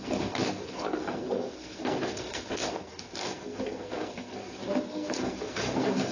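Rustling and crinkling of gift packaging as metallic foil wrapping paper comes off and a cardboard toy box with a plastic window is handled, in irregular crackles and taps.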